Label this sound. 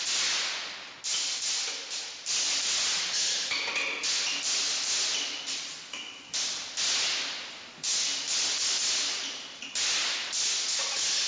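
lightning cracks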